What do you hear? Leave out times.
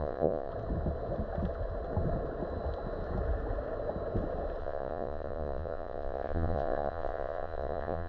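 Muffled underwater ambience heard through a GoPro's waterproof housing: a steady, dull rush of water with irregular low thumps and sloshes, and a faint steady high tone over it.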